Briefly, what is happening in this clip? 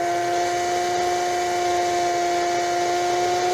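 Honda Magna V4 motorcycle cruising at highway speed.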